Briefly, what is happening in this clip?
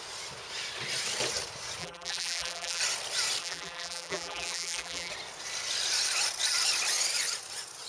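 Electric radio-controlled cars, an off-road buggy and a short-course truck, whining in repeated surges as they speed up and slow down.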